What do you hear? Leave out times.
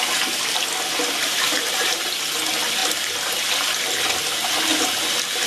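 Water churning and rushing steadily in a stainless steel ultrasonic tank with liquid circulation running, a continuous hiss with a faint hum underneath.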